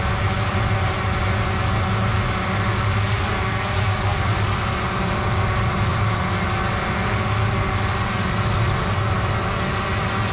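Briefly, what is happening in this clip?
DJI Phantom 2 quadcopter's four motors and propellers running steadily with the drone aloft, heard loud and close from the camera mounted on it: a constant buzzing hum whose pitch wavers slightly.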